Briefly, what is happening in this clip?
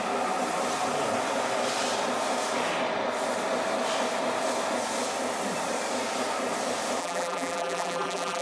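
Radio-controlled model tipper semi-truck running, giving a steady mechanical whir and hum with a few faint clicks.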